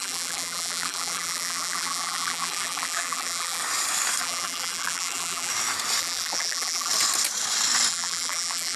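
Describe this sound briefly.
A steady hiss throughout, with a few sharp clicks and taps of plastic toy pieces being handled.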